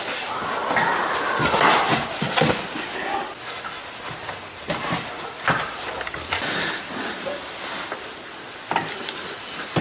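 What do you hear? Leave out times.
Microfibre towel rubbing and wiping a Porsche Cayenne Turbo's chrome exhaust tip, with scattered light clinks and knocks of hand and tip against metal.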